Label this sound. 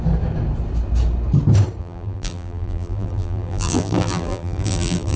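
metal tools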